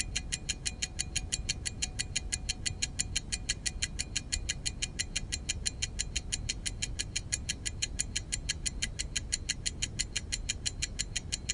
Luttons, UK - a ticking pocket watch ...
a ticking pocket watch ... a wind-up skeleton watch ... contact mics to a LS 14 ...
Malton, UK, 26 February 2020, ~10:00